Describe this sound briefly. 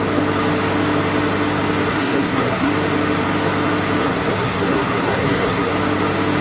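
Microwave oven running mid-cycle.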